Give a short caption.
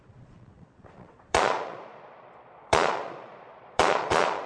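Smith & Wesson M&P 2.0 semi-automatic pistol firing about a dozen shots at an unhurried, uneven pace, with two quick double shots among them. Each loud crack trails off in a long echo under the metal roof of the shooting shed.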